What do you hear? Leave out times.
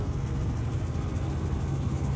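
Light tour helicopter's engine and rotor drone, heard inside the cabin in flight.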